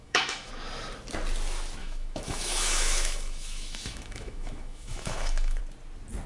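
Cardboard trading-card boxes being handled and slid across a table, a rustling scrape that swells twice, loudest about two and a half seconds in.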